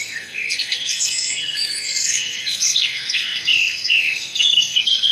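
Red-whiskered bulbul singing: a quick, continuous string of chirping, whistled notes, busiest from about half a second in.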